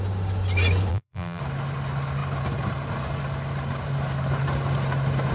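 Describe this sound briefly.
Small Komatsu crawler bulldozer's diesel engine running steadily as it pushes soil and broken rock, with a steady low hum under a rough noisy clatter.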